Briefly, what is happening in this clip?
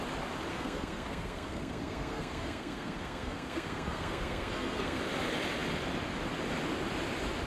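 Surf breaking and washing over rocks along a rocky shoreline, a steady crashing wash, with wind buffeting the microphone.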